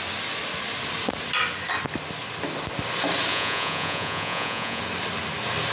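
Chicken pieces sizzling in hot oil and masala in an aluminium pot as a metal slotted spoon stirs them, with a couple of clicks of the spoon against the pot. The sizzle swells about three seconds in.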